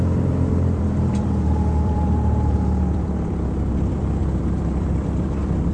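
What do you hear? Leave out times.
A boat engine running steadily, a low hum whose pitch shifts slightly a few times, over a hiss of wind and water.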